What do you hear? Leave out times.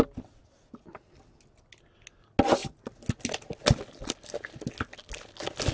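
Packaging on a hockey-card tin being torn and crinkled open, with clicks and knocks as the metal tin and its lid are handled.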